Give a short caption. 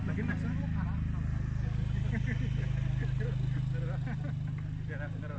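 Several people chatting among a walking group, over a steady low engine hum from a nearby vehicle.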